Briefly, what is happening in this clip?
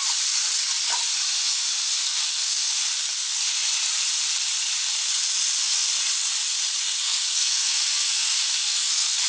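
Thin slices of pork sizzling in a hot frying pan: a steady hiss with a few small pops here and there.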